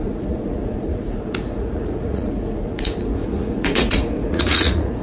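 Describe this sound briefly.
Grey plastic parts of a Zvezda 1/35 model kit clicking and clattering as they are handled and set down on a cutting mat.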